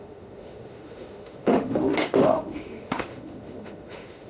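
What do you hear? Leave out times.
Hammer blows on a big screwdriver used as a drift, driving the old bearing race out of a 1985 Chevy K10 front wheel hub from the back side. The metal-on-metal strikes come in quick bunches of three or four, with pauses between as the screwdriver is moved around the edge of the race.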